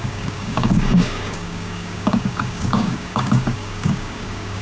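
Computer keyboard keys and mouse buttons clicking: several short, irregular taps, with a faint steady low hum beneath.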